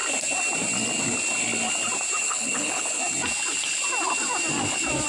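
Young wild boars grunting in short, irregular calls that come more often toward the end.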